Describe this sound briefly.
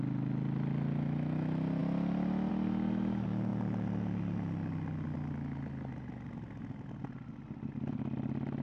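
KTM 890 Duke R's 889 cc parallel-twin engine through an Arrow Pro Race silencer with its dB-killer baffle fitted, ridden on the road.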